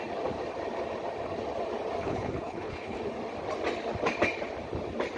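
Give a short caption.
Running noise of an LHB passenger coach at speed.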